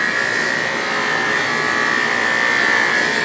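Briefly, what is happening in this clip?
Handheld electric dog clippers running with a steady buzz as they clip the fur on a miniature schnauzer's head.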